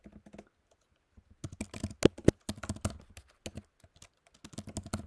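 Typing on a computer keyboard: quick runs of keystrokes broken by short pauses, with a couple of sharper, louder key presses about two seconds in.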